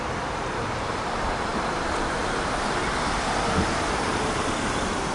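Street traffic noise, with a delivery van driving past close by and growing a little louder through the middle. There is a short low knock about three and a half seconds in.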